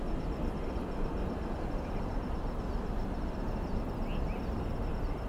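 Steady low rumble with an insect chirping rapidly and evenly high above it, and a faint brief chirp about four and a half seconds in.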